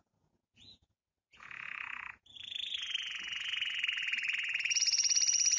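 Canary singing: a few soft notes, then a buzzy trill that runs into a rapid, even trill. A second, higher trill joins near the end.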